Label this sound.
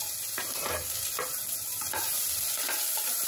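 frying onions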